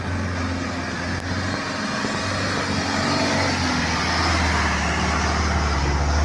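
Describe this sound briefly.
Heavy diesel truck engines running at low speed as trucks crawl through mud.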